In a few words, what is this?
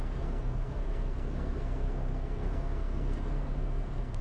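UTV engine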